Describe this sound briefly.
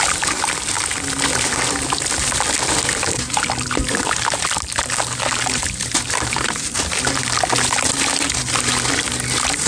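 Dry sand-cement and dirt chunks crumbled between the hands, gritty crumbs and powder pouring down onto a pile in a basin with a dense, continuous crackle of many small grains landing.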